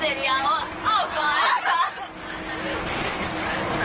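Excited, wordless voices of teenage girls over the steady hum of a moving school bus. After about two seconds the voices stop and a steady rushing noise fills the rest.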